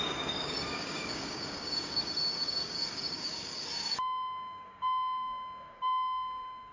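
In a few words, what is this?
level crossing bell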